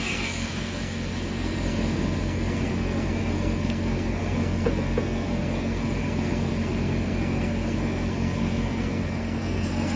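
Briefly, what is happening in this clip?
Magnetic drill's electric motor spinning up with a rising whine, running steadily while the twist drill bores into a steel block.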